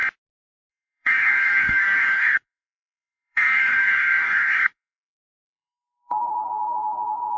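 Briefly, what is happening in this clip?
Emergency Alert System header.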